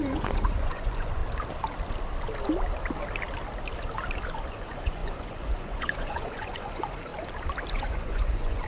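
Soft flowing river water lapping and trickling close by, dotted with many small splashes and drips.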